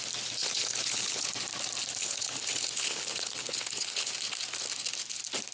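Rats gnawing and chewing kernels off a corn on the cob close to the microphone: a dense, rapid crackle of small crunching clicks.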